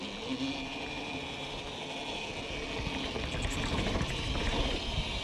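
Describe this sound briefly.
Cake electric dirt bikes riding at low speed, their motors whining faintly, with the tyres and chassis rattling over grass, stone steps and pavement.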